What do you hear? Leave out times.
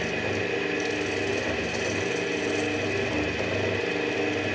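Small metal lathe running steadily with a motor hum while a cutting tool is held against a spinning block of meerschaum, scraping it into shape.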